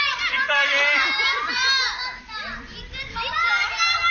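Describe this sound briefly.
A group of young children's voices shouting and chattering over one another, high-pitched and lively.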